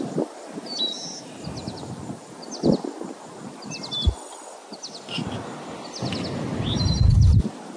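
Short high bird chirps repeating about once a second, with soft knocks as a spoon drops filling onto dough on a wooden board. A brief low rumble comes near the end.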